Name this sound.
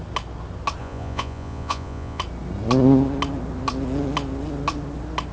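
clock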